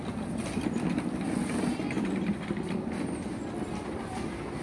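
Steady roadside street noise: a constant, dense rumble of traffic and activity with no single event standing out.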